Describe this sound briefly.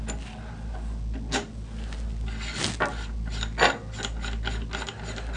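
Metal clicks and rubbing as a suppressor's direct-thread mount is loosened with a wrench and unscrewed from the suppressor held in a vise. The clicks come irregularly.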